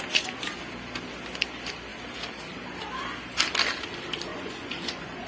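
A sheet of paper being folded and creased by hand on a wooden table: light rustles with scattered small ticks and taps, the sharpest few coming about three and a half seconds in.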